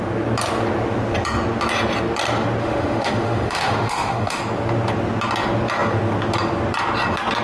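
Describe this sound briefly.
Steel spanner clinking against a nut and bolt on the bench's mild-steel seat bracket as it is tightened by hand. The clicks are sharp, metallic and irregular, often in quick clusters, over a steady low hum.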